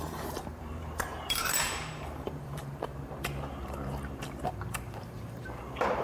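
Soju poured from a glass bottle into a small glass, amid small clinks of chopsticks and dishes on the table. A sharp rattle about one and a half seconds in is the loudest sound, and a hard knock comes near the end.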